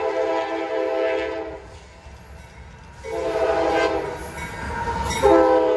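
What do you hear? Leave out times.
CSX freight locomotive air horn sounding three long blasts, several notes at once, as the train approaches. The third blast starts loudest and sags slightly in pitch as the lead locomotive passes, over the low rumble of the train.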